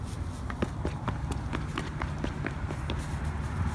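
A toddler's quick running footsteps: a string of light taps, about four a second, that stops about three seconds in, over a low steady rumble.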